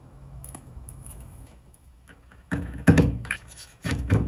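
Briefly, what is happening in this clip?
Handling noise from wiring work: irregular knocks and clicks as wire connectors are plugged together and crimped spade connectors are pushed onto the terminals of metal-cased bridge rectifiers resting on a wooden board.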